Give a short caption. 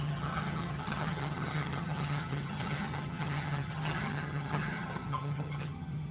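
Hand-cranked steel pasta machine in use: the crank, gears and rollers turning continuously as a sheet of fresh pasta dough is fed through. Underneath there is a steady low hum.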